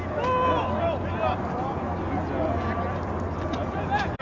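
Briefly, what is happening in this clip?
Indistinct voices of lacrosse players and onlookers calling and chatting.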